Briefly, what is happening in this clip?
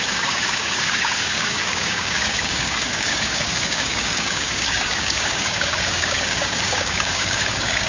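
Rainwater runoff flowing in a thin sheet down stone steps and across stone paving, spilling over each step edge with a steady rushing stream sound.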